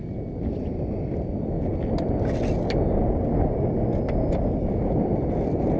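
Wind buffeting the camera microphone: a steady, rumbling rush that grows slightly louder, with a few faint clicks and taps over it.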